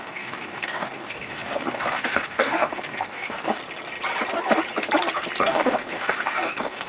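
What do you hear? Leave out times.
Domestic ducks dabbling their bills in a muddy puddle and a water dish: a busy, irregular wet splashing and sputtering, with water running.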